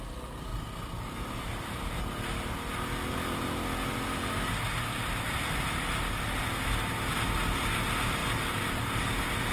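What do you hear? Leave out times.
Yamaha WR250R's single-cylinder engine running as the motorcycle is ridden along a sandy track.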